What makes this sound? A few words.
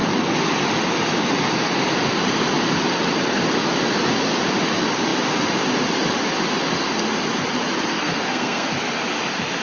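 ocean surf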